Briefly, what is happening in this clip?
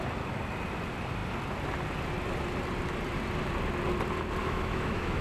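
Motorcycle engine running with steady wind and road noise on the microphone while riding through city traffic.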